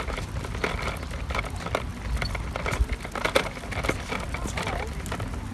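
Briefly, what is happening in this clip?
Plastic toddler tricycle rolling over concrete paving stones: its hard plastic wheels give an irregular rattle of small clicks and knocks over a low rumble.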